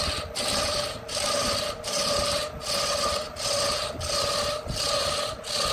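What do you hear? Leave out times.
A turning gouge cutting into a spinning wooden log blank on an electric wood lathe, sending off shavings in a scraping rush.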